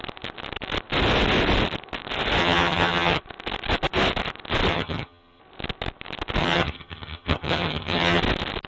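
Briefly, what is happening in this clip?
Harsh crackling static from an FPV racing drone's analog video link, bursting in and out irregularly as the signal breaks up, with faint steady tones beneath.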